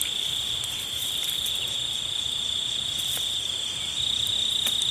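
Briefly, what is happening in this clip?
Crickets trilling in a steady, continuous high-pitched drone.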